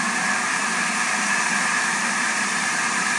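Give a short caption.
Standing steam locomotive hissing steam steadily.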